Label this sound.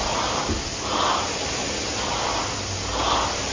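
breathing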